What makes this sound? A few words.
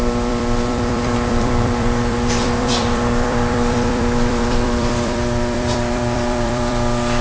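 hum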